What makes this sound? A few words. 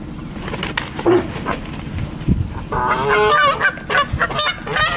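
goose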